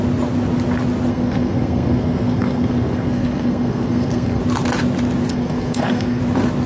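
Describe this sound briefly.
Biting into and chewing a large homemade chocolate-and-raisin cookie.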